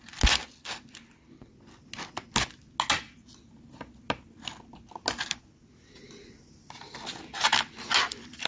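Small plastic clicks, ticks and crinkles from a laptop's keyboard ribbon cables and their connector latches as they are worked loose by hand and with a plastic pry tool. Scattered sharp ticks, the loudest about half a second in, with a quicker run of them near the end.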